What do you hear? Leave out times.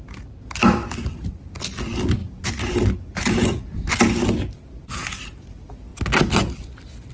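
Kitchen knife slicing through a raw yellow bell pepper onto a flexible plastic cutting mat.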